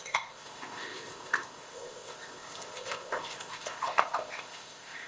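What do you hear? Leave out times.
A wooden spoon beating egg into thick choux pastry dough in a glass bowl.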